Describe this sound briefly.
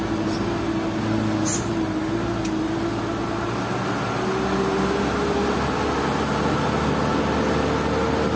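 Isuzu Elf NKR71 light truck's diesel engine, heard from inside the cab while driving.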